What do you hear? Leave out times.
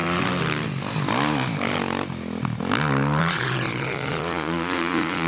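Motocross bike engines revving hard through corners and jumps, the pitch climbing and dropping back again and again as the riders work the throttle.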